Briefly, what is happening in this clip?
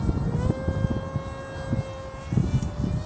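Electric motor and pusher propeller of a Bixler 1 RC plane whining in flight.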